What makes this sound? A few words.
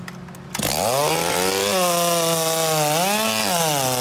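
chainsaw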